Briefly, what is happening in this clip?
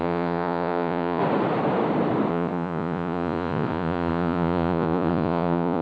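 Ocean surf breaking on the beach: a steady rushing wash of noise with no distinct individual sounds.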